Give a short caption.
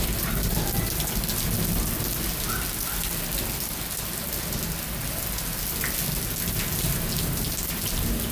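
Steady heavy rain falling and spattering on hard surfaces, under a continuous low rumble of thunder. A few short high chirps cut through.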